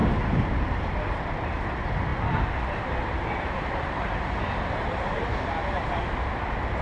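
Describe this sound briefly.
Steady city street traffic noise picked up by a handlebar-mounted camera.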